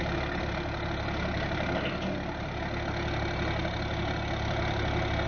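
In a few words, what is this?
diesel engine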